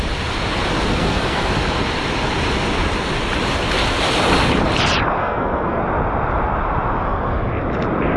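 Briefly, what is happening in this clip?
Loud surf breaking and wind buffeting an action camera's microphone in a steady rush of noise.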